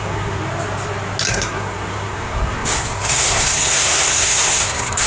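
Thin plastic bag rustling and crinkling as it is handled, for about three seconds from about two and a half seconds in. A short click comes earlier, and a dull thump near the end.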